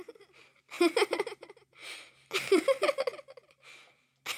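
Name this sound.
girl laughing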